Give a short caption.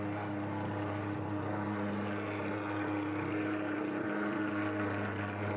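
Portable thermal fogging machine running steadily, its pulse-jet engine making a loud, even drone as it blows out insecticide fog for mosquito control.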